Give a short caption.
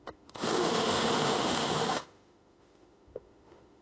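Power drill with a twist bit drilling out the rivets that hold the back cover onto a glove box door.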